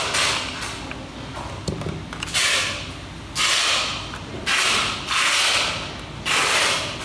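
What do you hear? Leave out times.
A person's breath close to the microphone.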